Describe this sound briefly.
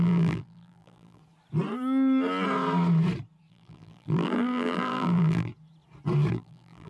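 Male lion's roaring bout: three long, full roars.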